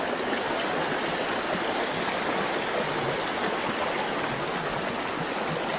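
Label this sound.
stream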